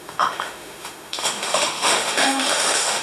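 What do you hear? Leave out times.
Clear plastic bag of shredded mozzarella crinkling and rustling as it is opened and handled.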